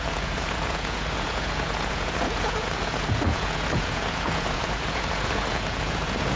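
Steady light rain pattering, with a few short knocks about halfway through.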